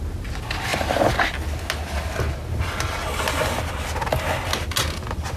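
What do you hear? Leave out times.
A page of a large hardback picture book being turned by hand: a soft paper rustle and swish.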